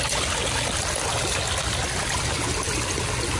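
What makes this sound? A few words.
running water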